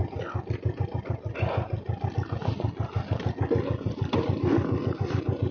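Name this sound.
motorcycle engine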